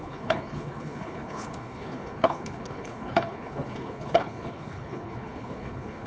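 Sharp knocks, about six at irregular intervals one to two seconds apart, each with a brief ring, over a steady background murmur.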